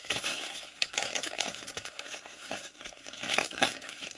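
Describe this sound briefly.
Crumpled paper wrapping crinkling and tearing as hands pull a package open.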